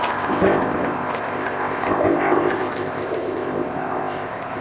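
Jet engines of a Boeing 737 departing at takeoff power, heard as a steady rushing noise that swells slightly about one and a half seconds in.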